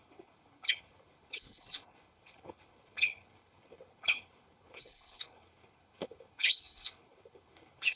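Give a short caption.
Yellow golden pheasant hen calling.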